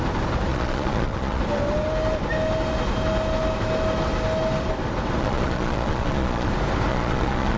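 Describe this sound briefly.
Model steam train with realistic sound running past: a steady rumble of the train on the move.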